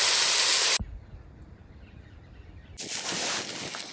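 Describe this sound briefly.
Red wine poured into a hot cast-iron camp oven, sizzling and hissing loudly as it steams off the hot pot.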